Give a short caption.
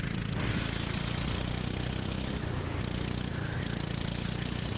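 Kart engine running hard throughout, heard up close from the driver's seat.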